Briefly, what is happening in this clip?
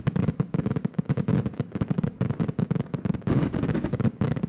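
Fireworks bursting in a dense, rapid barrage.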